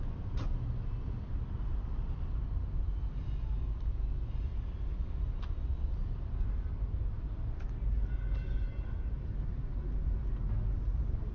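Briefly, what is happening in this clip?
City street traffic noise, a steady low rumble.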